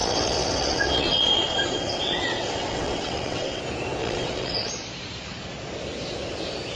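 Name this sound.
bird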